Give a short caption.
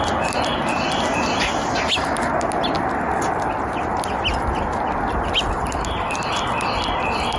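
Small birds at a seed feeder: two short runs of quick high chirps, and sharp clicks of beaks pecking seed on the platform.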